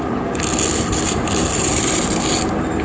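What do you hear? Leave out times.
Hard plastic toy fruit pieces being handled.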